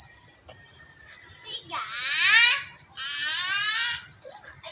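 Steady high-pitched drone of an insect chorus, with children's high voices calling out from about two to four seconds in.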